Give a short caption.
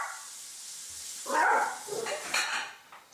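Miniature Pinscher puppy giving a few short, high barks, about four in all. It is barking at a spoon in its bowl, which it is afraid of.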